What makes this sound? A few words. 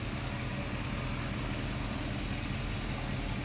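truck engine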